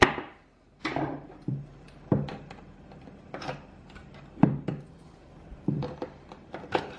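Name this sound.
multimeter case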